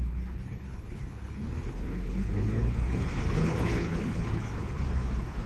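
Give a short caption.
Ford Bronco's 2.7-liter twin-turbo EcoBoost engine and tyres on wet pavement, heard from inside the cabin as it drives.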